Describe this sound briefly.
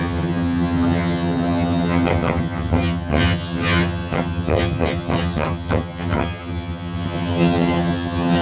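Knife tapping and scraping on a plastic cutting board as conch salad is chopped and gathered, over the steady low running of a vehicle engine.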